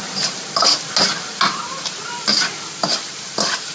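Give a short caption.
Chopped garlic sizzling in oil in a stainless steel wok.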